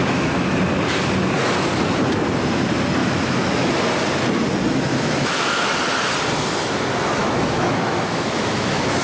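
Sawmill machinery running: a steady, broad rushing din with a low hum, changing in character a little past halfway through.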